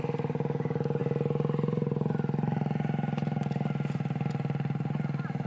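Humming bow of a large Pariaman layang danguang kite vibrating in the wind: a loud, steady low drone with a fast pulsing flutter.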